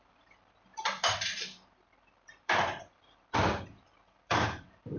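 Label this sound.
noise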